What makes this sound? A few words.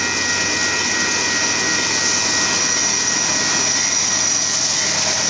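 crossing bell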